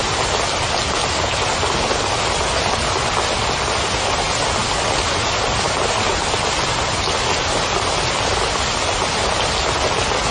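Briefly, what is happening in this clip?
Steady rain with drops splashing onto a waterlogged surface.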